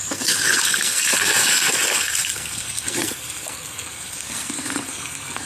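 Shallow, muddy ditch water splashing and trickling, busiest for the first couple of seconds and then settling to a quieter trickle, with one sharp knock about three seconds in.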